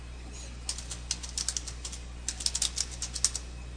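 Typing on a computer keyboard: a faint, irregular run of quick key clicks starting about a second in.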